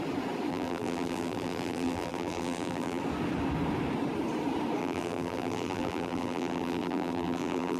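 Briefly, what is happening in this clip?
Intercity passenger coaches rolling past as the train pulls out: a steady rumble of wheels on rail.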